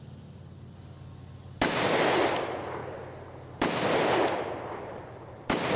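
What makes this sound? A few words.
revolver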